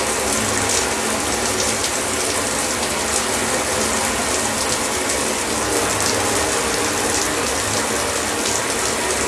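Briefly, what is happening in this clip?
Shower running steadily: an unbroken hiss of falling water with a fine spatter of droplets.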